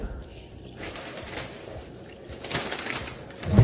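Water pouring from a plastic bottle into a plastic bowl of ground wakame flakes, splashing and growing louder toward the end. Just before the end there is a short knock as the bottle is set down on the counter.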